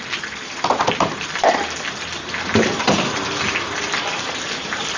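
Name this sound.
car engine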